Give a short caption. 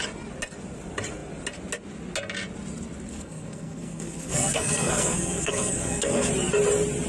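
Metal spatula stirring and scraping pulav on a large flat iron tawa, with sizzling and frequent sharp clicks of the blade against the griddle.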